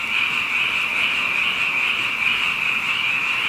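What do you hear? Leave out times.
A dense, steady, high-pitched chorus of many small calling animals, as heard in woods at night.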